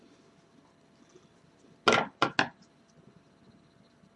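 Scissors being picked up and handled on a wooden tabletop: three quick, loud clacks about two seconds in. Faint rustle of yarn and fingers before and after.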